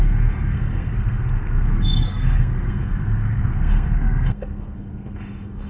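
Pencil strokes scratching on paper along a plastic ruler as short lines are drawn, faint against a low background rumble that drops away about four and a half seconds in.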